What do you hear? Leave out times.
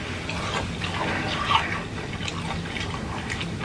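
Close-miked chewing of food, with many small wet mouth clicks and smacks over a steady low room hum.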